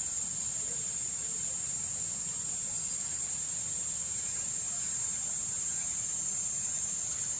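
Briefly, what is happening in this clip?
Steady, unbroken high-pitched drone of an insect chorus, over a low background rumble.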